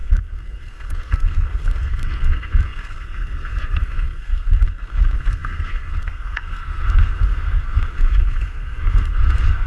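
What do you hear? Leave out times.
Canyon Strive mountain bike descending a dusty dirt singletrack, heard from a helmet camera: constant low wind rumble on the microphone, steady tyre noise on the dirt, and frequent sharp knocks and rattles as the bike hits bumps.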